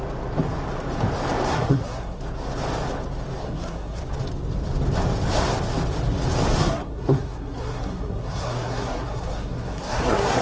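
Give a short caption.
Inside a car driving through heavy rain and wind: a steady low engine and road drone.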